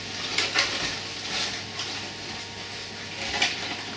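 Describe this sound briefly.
Scattered light knocks and rustles from a handheld camera being carried around, over a steady low hum.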